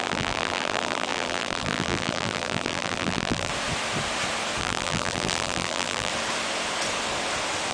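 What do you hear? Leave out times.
Steady rushing hiss of aquarium aeration, air bubbling up through the water from an airline.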